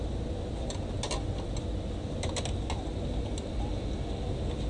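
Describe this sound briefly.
Plastic laptop bottom case being fitted and pressed onto the chassis.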